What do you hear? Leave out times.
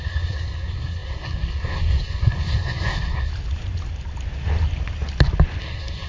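Sea kayak being paddled: repeated soft splashes of the paddle blades and water against the hull over a steady low rumble of wind on the microphone.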